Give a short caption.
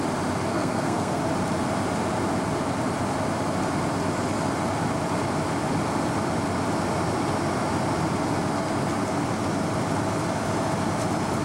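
Boeing 747 cabin noise during the approach: a steady rush of airflow and engine drone heard through the fuselage.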